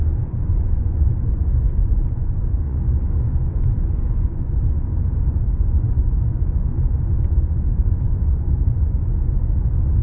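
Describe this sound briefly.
A car driving along a city road: a steady low rumble of engine and tyre noise.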